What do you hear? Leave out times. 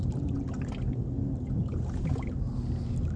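Small water slaps and trickles against a small fishing boat's hull, scattered throughout, over a low steady hum.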